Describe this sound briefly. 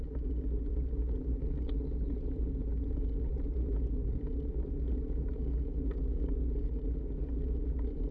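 Bicycle tyres rolling over a brick-paved street, picked up by an action camera mounted on the bike. A loud, steady rumble with frequent small rattles and knocks.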